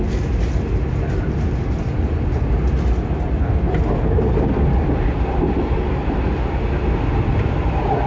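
Running noise heard inside a Cologne Stadtbahn light-rail car as it travels along the track: a steady low rumble with a few light clicks.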